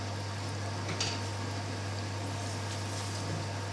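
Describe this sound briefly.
Meat and potato curry simmering in a steel pot on a gas hob, over a steady low hum.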